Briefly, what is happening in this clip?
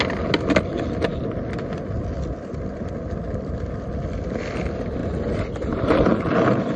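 Skateboard wheels rolling over rough asphalt with a steady rumble, broken now and then by sharp clacks of the board striking the ground as the skater pops and lands tricks.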